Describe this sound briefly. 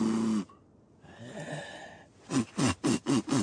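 A man's wordless comic vocal sounds: a short hummed grunt, a longer two-pitched hum, a breathy puff.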